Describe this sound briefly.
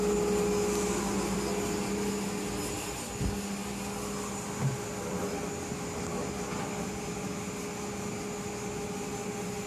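Gerber Sabre 408 CNC router planing its spoilboard: the spindle runs with a steady high whine over the rushing of the dust collector as the surfacing cutter passes over the board.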